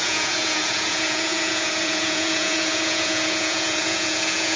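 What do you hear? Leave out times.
Countertop blender running on a jar of liquid and leafy greens, loud.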